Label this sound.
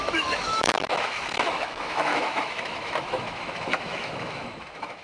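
impact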